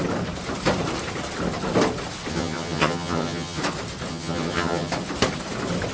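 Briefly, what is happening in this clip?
Rain falling on a roof: a faint, steady hiss with irregular, sharper taps of single drops striking.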